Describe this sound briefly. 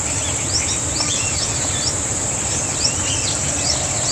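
Wild outdoor ambience.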